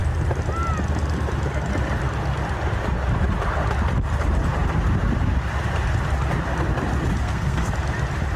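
Miniature park train riding along its track, a steady rumble of wheels on the rails heard from an open passenger car.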